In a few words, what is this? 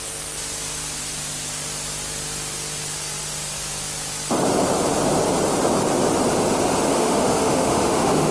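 train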